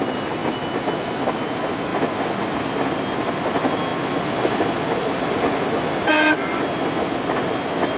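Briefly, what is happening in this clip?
521-series electric train running, heard from the cab, with steady rail and running noise.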